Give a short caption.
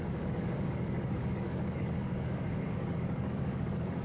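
Inside a VLocity diesel multiple unit running at speed: a steady low drone of the diesel engines and wheels on rail.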